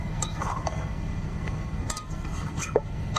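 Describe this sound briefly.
Flat metal spatula clinking and scraping against a metal kadai while stirring chicken and potatoes in thick masala, a series of irregular sharp clinks with brief metallic rings, over a steady low hum.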